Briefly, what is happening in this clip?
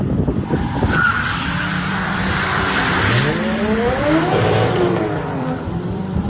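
Drift cars' engines revving, the pitch rising and falling as they pass along the circuit.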